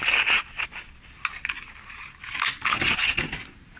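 A handheld craft punch cutting a circle from card: rustling of the card as it is fed in, then a sharp snap of the punch going through about two and a half seconds in, followed by a few lighter clicks.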